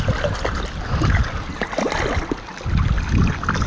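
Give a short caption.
Irregular splashing and sloshing of river water as a landing net is worked through the shallows and a hooked brown trout is netted, over the steady rush of the river.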